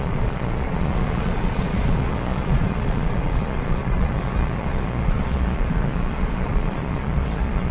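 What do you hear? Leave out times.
Steady low rumble of engine and tyre noise heard from inside a car cruising on a highway.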